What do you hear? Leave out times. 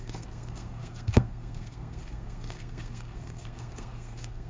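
Glossy trading cards being flipped through by hand: soft clicks and slides of card stock.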